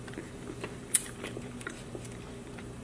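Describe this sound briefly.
Two people biting and chewing dense oatmeal cookies: quiet, scattered mouth clicks and chewing noises.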